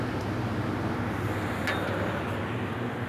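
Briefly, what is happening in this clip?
Smog Free Tower air purifier's ventilation fan running.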